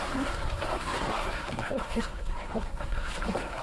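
Muddy water splashing and sloshing as hands dig and grope in a shallow, half-drained paddy channel while hand-fishing for catfish. Short falling chirps, each under half a second, recur every half second or so on top of the water sound.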